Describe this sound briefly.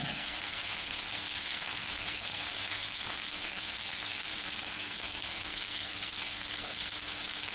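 Burger patties sizzling in a cast-iron skillet.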